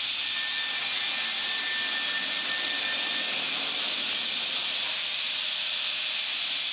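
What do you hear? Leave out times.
Electric-motor-driven circular saw blade of a log sawmill cutting lengthwise through a log: a steady, high-pitched hiss of the blade in the wood that never lets up.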